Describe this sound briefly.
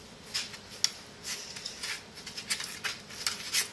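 Irregular light clicks and scratches of dogs' claws on a hardwood floor and fur rustling as an adult West Highland white terrier and a puppy play-wrestle, with a few short breathy rustles.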